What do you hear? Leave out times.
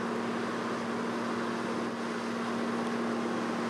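Engines of passing Rhine ships running with a steady drone over rushing water.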